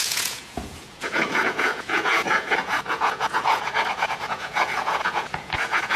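A plastic bread bag crinkles briefly, then a knife saws through a soft loaf of bread on a cutting board in repeated strokes.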